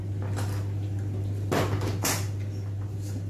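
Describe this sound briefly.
Metal springform cake pan knocking and clicking several times as it is handled with a pot holder to unmould a baked flan.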